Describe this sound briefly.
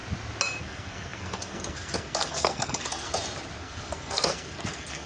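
Metal and plastic tricycle parts clicking and clinking as they are handled and a black tube is pushed into the frame's tube.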